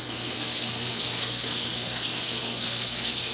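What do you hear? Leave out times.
Scallops sizzling in hot oil in a sauté pan on a gas range, a steady hiss, with a few light taps of metal tongs against the pan as they are turned. A steady low hum runs underneath.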